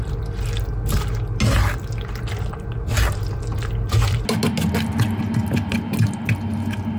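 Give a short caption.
Chicken and vegetable stir-fry sizzling and bubbling in its sauce in a nonstick frying pan, with many small scattered pops and light clicks as wooden chopsticks stir it.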